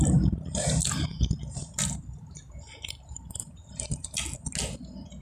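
A person chewing a mouthful of spaghetti close to the microphone: an irregular run of wet mouth smacks and clicks.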